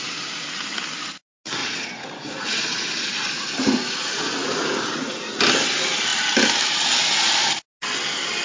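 Meat sizzling on the hot ridged grill plates of a Cuisinart Griddler Deluxe electric grill, a steady sizzle that cuts out briefly twice and is loudest a little past the middle.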